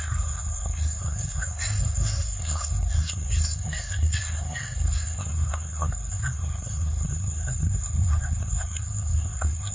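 Tropical forest ambience: a steady high insect drone with many short, scattered chirps and clicks, over a low, fluctuating rumble.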